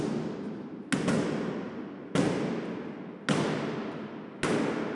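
A mallet striking the metal V-band clamp at a Minuteman III missile stage joint: five sharp blows about one a second, the second one doubled. Each blow rings on and dies away over about a second. This is typical of tapping the band around to seat it while the clamp is tightened.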